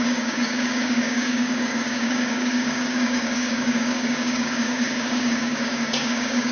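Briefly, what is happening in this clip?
Electric chain hoist motor running steadily as it lifts the inner pot of a carbonization furnace, a constant whining hum.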